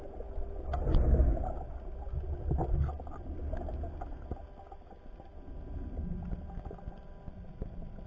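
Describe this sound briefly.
Muffled underwater rumble and water movement picked up by an underwater camera while a diver swims with a speargun, with irregular swells and several sharp knocks.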